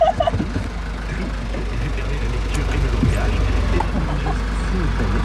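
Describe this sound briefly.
The bus's engine idling with a steady low hum, heard from inside the cab while it waits at the toll booth.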